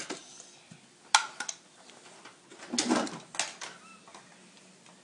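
Large plastic LEGO Duplo bricks clicking and knocking together as they are handled and dropped in a plastic bin: a few scattered sharp clacks, with a short rattling clatter about two and a half seconds in.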